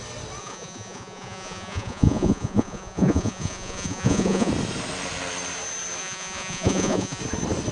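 Electric Blade 400 RC helicopter flying overhead: a steady high motor whine over the rotor's rush, with several louder surges about two and a half, four and a half and seven seconds in.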